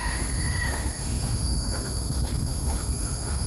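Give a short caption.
Rainforest insects (cicadas or crickets) shrilling in a steady high chorus, with footsteps along a trail.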